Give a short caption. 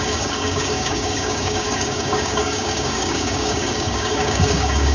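Beko front-loading washing machine in its wash cycle: the drum turns laundry through sudsy water with a steady sloshing and motor hum.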